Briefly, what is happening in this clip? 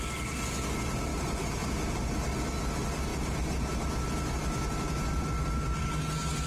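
Vintage Bell 47 helicopter's piston engine and rotor running steadily, heard from inside the bubble cockpit.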